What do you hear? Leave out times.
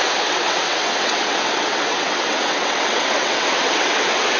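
Ocean surf on a sandy beach.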